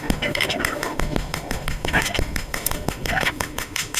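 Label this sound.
hammer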